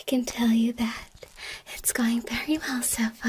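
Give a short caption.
A woman humming a slow tune softly close to the microphone, the notes held and stepping in pitch, with a breathy quality and a few light clicks between them.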